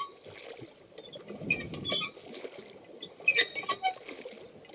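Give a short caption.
Paddles stroking and splashing through calm river water beside an inflatable raft, with scattered light knocks and clicks.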